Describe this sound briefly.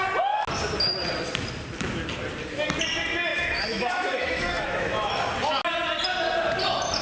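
Basketball game sound in an echoing gym: sneakers squeaking on the hardwood floor, the ball bouncing, and players' voices.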